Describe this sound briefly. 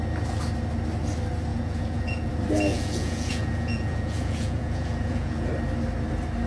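Steady low rumble of a running engine, with a few faint clicks and knocks.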